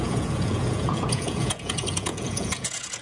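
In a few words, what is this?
metal lathe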